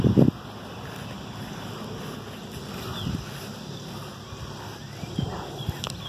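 A brief low rumble of wind on the phone microphone at the start, then quiet outdoor ambience with a few soft footsteps on grass and some faint bird chirps.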